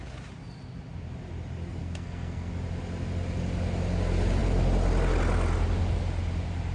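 A motor vehicle passing close by: a steady low engine hum with a rush of noise that swells to a peak a little past the middle and then fades away.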